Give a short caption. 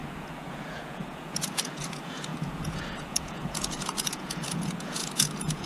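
Metal climbing gear, carabiners and protection racked on a harness, clinking and jangling in a quick run of small metallic clicks as the climber moves.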